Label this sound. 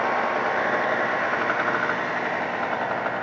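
model airplane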